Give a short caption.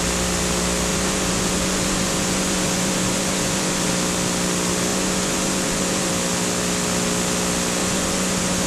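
Steady electrical mains hum with a stack of overtones over an even hiss, unchanging, with no crowd or commentary sound: the programme audio has dropped out, leaving only line hum.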